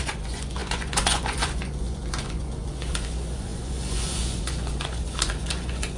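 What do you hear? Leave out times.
Paper pouch of Jell-O gelatin powder crinkling and tearing as it is opened.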